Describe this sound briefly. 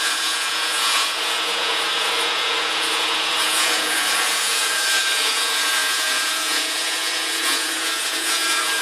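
Worm-drive Skilsaw circular saw running steadily while it cuts a long straight cut through thin plywood, guided along a straight-edge fence, trimming the jig's base to the blade's exact cutting line.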